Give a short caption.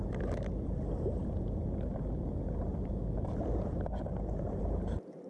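Camp stove burner giving a steady, loud rush under a cooking pot, with dry grains poured in and a spoon stirring.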